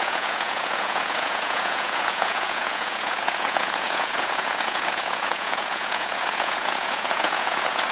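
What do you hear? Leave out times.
Steady monsoon rain falling on the camp, a dense even hiss with scattered individual drops ticking.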